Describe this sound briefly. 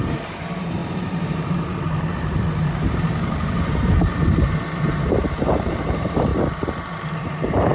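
Caterpillar 420F IT backhoe loader's diesel engine running, with wind buffeting the microphone.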